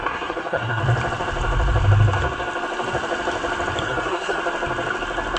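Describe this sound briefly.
A motor's steady hum with a rapid even pulsing, heard underwater through the camera housing. Low swells of rushing water noise rise and fall as the jig is worked.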